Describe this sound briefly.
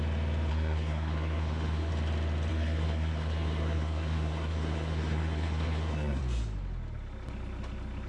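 Kioti DK40se compact tractor's diesel engine running steadily at raised revs as the tractor eases backward to hitch onto the sawmill trailer.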